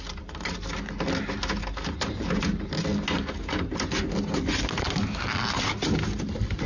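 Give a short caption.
Handling noise of wiring work: scattered light clicks, scrapes and rustles as cables are pushed and pulled through a rubber grommet in a boiler casing by a gloved hand.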